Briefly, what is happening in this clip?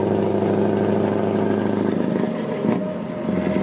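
Scania V8 truck engine running at steady revs, heard from a car travelling alongside.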